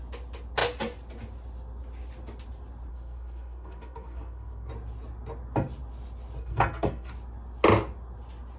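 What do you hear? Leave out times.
Scattered knocks and clunks of things being handled inside a wooden kitchen cabinet.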